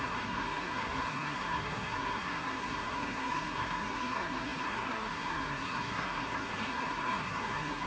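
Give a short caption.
Milling machine running with a steady multi-tone hum.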